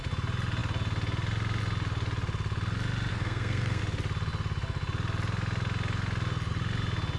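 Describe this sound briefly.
KTM 390 Duke's single-cylinder engine running steadily as the motorcycle is ridden, its firing pulses in an even low drone with a hiss over it.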